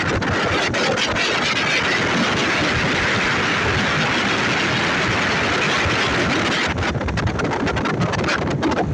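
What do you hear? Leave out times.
A vehicle on the move.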